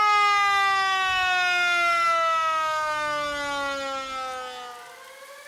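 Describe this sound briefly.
A siren wailing.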